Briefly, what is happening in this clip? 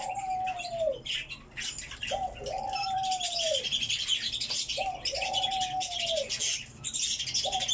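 Eurasian bullfinch piping its call.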